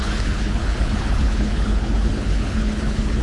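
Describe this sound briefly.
City street traffic: cars passing with a steady low rumble.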